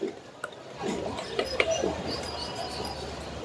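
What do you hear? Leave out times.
Heavy fish-cutting knife chopping through a pangas fish into a wooden log chopping block: a few sharp chops.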